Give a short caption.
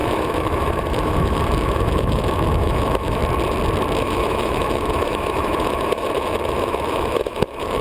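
Longboard wheels rolling fast on asphalt, with wind rushing over the board-mounted camera: a loud, steady rush of rolling noise with only brief slight dips.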